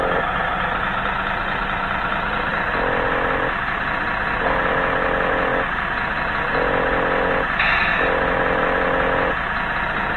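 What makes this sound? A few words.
RC truck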